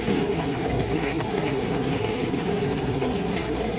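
Anchovy fritters shallow-frying in hot oil in a nonstick pan: a steady sizzle with small scattered crackles, over a steady low hum.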